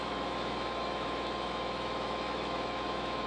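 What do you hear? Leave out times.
Kubota L2800 compact tractor's three-cylinder diesel engine running steadily under load while pulling a two-bottom plow through the soil.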